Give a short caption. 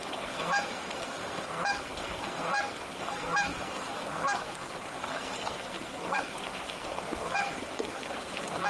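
Canada geese honking.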